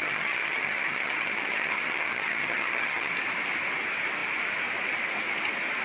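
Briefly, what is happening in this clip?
Rain falling hard onto standing water over muddy ground: a steady, dense hiss of drops splashing into the puddled surface.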